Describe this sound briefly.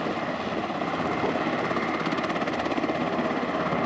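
Sikorsky CH-148 Cyclone helicopter's twin turboshaft engines and rotors running as it taxis: a steady turbine whine over a dense rotor rumble.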